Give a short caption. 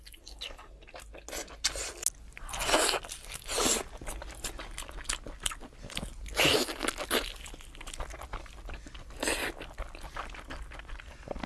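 Close-miked eating sounds: repeated bites, crunches and wet chewing of braised food, including a glazed pork trotter and raw garlic cloves.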